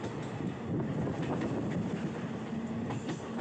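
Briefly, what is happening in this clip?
Passenger train running over a long river bridge, heard from an open coach door.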